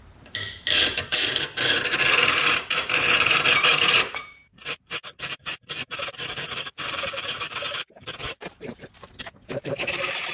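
Hand hacksaw cutting through the fins of an aluminium heat sink in back-and-forth strokes. The strokes are loudest from about half a second in to nearly four and a half seconds in, then come choppier with short breaks, and steadier and quieter near the end.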